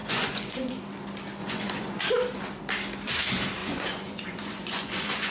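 Plastic packaging of an L.O.L. Surprise Under Wraps doll capsule rustling and scraping as it is opened by hand. Two louder rustles come about two and three seconds in.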